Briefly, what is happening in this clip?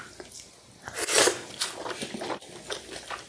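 A person eating chickpea curry and pea pulao by hand, close to the microphone.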